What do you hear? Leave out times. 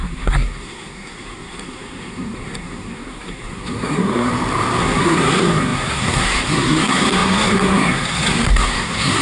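Sea-Doo RXT 260iS jet ski engine running, its pitch rising and falling as the throttle is worked. Loud thumps and splashing as the hull slams over waves.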